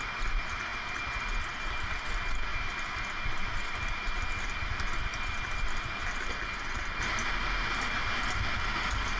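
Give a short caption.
Computer keyboard keys and mouse buttons clicking irregularly as Blender shortcuts are pressed, over a faint steady hiss with a thin high tone.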